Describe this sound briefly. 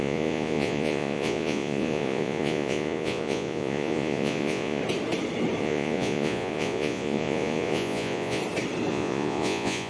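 A passenger train hauled by a WAP-7 electric locomotive passing close by at speed.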